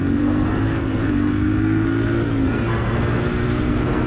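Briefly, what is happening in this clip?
Yamaha dirt bike engine running under way, its pitch rising and falling several times as the throttle opens and closes.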